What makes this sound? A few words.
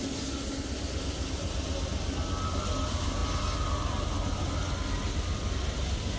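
freight train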